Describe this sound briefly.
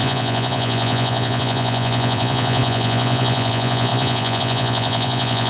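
Bridgeport milling machine running with a steady motor hum, its cutter taking a light cut across the deck of a chainsaw crankcase, with a fast, even ticking from the cutter on the metal.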